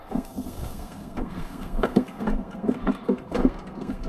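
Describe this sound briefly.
Billy Goat KV601SP walk-behind leaf vacuum being pushed with its engine off, its wheels and frame rattling and knocking irregularly as it rolls down a metal mesh trailer ramp and over concrete and grass.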